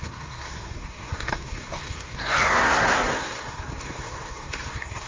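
Wind rumbling on the microphone and water lapping against an inflatable kayak on choppy open sea, with small water clicks and drips. About two seconds in, a single rushing splash of water swells and fades over about a second.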